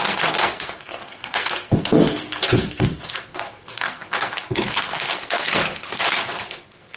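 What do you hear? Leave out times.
Thin clear plastic protective film crinkling and crackling as it is peeled and pulled off a smart display's screen.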